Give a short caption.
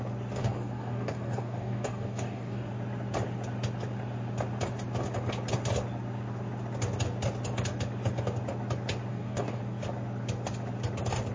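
Microwave oven running with a steady hum while a bag of microwave popcorn pops inside.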